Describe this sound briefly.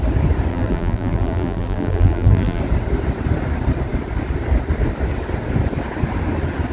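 Outdoor city ambience heard while walking: a steady low rumble, with passers-by talking faintly here and there.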